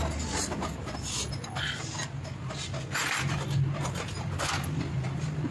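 Metal clanks and rubbing as parts on a removed engine cylinder head with camshafts are handled in a metal basin. There are two sharp clanks, a loud one a little past three seconds in and another nearly two seconds later, over a steady low hum.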